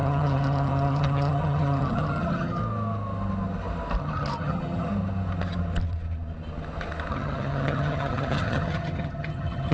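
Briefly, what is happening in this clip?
Suzuki GSX-R750 K9's inline-four engine running at low speed, heard from on the bike.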